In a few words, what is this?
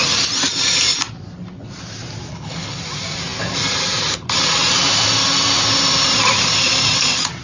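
cordless drill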